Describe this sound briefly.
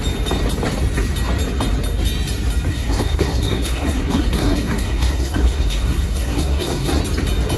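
Freight train's tank cars and boxcars rolling through a grade crossing.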